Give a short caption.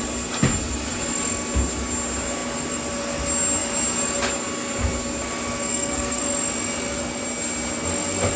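A run of light clicks and knocks.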